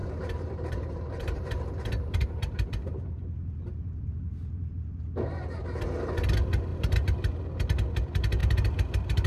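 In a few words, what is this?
tractor engine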